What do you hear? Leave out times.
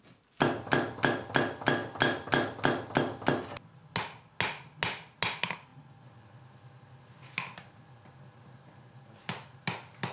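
Hammer blows on a red-hot steel knife blank over an anvil.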